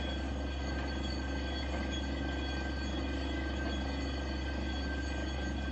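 Truck-mounted borewell drilling rig running steadily, a deep engine drone with a steady high whine over it, while compressed air blows groundwater and rock cuttings up out of the bore.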